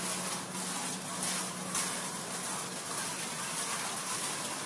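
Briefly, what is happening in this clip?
Many metal can lids rattling and clinking together on a costume as the wearer moves, a dense, steady jangle full of quick clicks.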